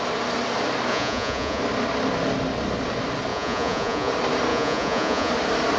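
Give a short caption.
Plasser & Theurer 08-32 Unimat 4S track tamping machine working.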